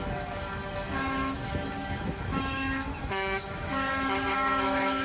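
Concrete mixer trucks' air horns sounding in several short blasts, then one held for about two seconds near the end, over the low rumble of the trucks' engines.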